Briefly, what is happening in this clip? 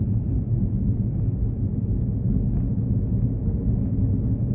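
Steady low rumble of a vehicle driving on a concrete road: tyre, engine and wind noise with no clear pitch.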